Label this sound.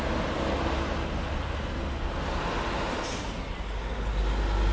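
semi-truck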